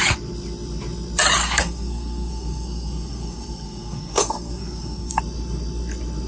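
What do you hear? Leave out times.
Wire whisk beating eggs and sugar in a metal bowl: fast, rattling strokes of the wires against the bowl.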